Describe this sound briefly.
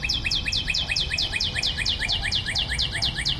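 Songbirds chirping, with short high trills scattered through the first part.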